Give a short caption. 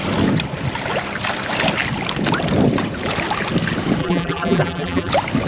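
Sea water lapping against the side of a small fishing boat, with wind on the microphone; a steady wash of noise with small ticks and splashes through it.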